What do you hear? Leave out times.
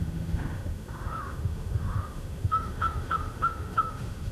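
Turkey yelping: a few scattered notes.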